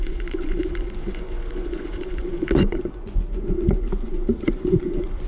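Underwater ambience on a reef at night: a steady low hum with scattered small clicks and crackles, and one sharp, loud crack about two and a half seconds in.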